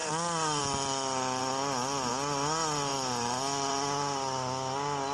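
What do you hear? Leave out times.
Husqvarna chainsaw cutting through a tualang log, its engine pitch rising and falling continually as the bar bites and eases in the wood.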